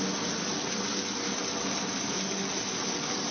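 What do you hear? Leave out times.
Small fountain splashing steadily, thin jets of water falling from a stone arch into a basin, with a faint steady low hum underneath.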